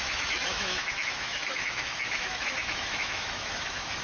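Ducks calling in a rapid string of short quacks over the steady rush of water spilling into a pond.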